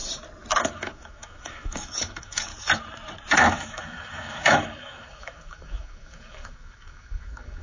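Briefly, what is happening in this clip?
Element RC scale rock crawler clambering over boulders: scattered small clicks and knocks of tyres and chassis against the stone.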